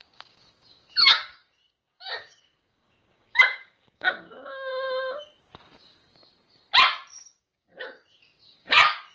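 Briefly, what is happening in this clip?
Young miniature pinscher barking.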